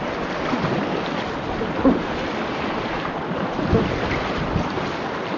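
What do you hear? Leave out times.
Fast river water rushing through a rapid around a packraft.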